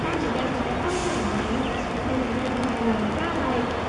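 People chattering around the pitch, several voices overlapping without clear words, with a short hiss about a second in.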